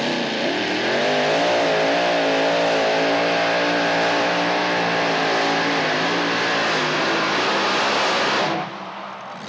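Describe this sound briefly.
Two-wheel-drive pulling truck's engine under load through a pull against a weight-transfer sled.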